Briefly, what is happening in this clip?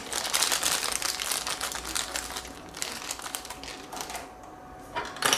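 Thin clear plastic parts bag crinkling and rustling as it is handled and pulled open by hand.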